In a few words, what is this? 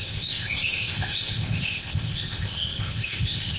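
rooster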